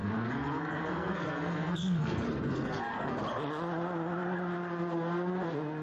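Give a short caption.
Skoda Fabia WRC rally cars' turbocharged four-cylinder engines, in several passes in a row, with revs rising and dropping sharply through gear changes and lifts. Stretches of tyre squeal and sliding noise come in between.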